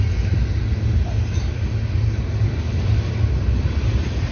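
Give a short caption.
Freight train of BNSF open-top hopper cars rolling past.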